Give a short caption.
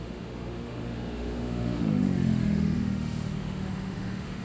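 Sumitomo compact crawler excavator's diesel engine running as the machine digs.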